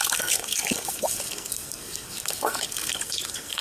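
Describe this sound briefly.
Water pouring and splashing as a whole raw chicken is washed by hand.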